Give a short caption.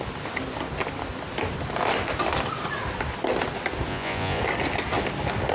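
Cardboard box being handled and opened by hand: irregular sharp taps, knocks and scrapes of cardboard over a low rustle.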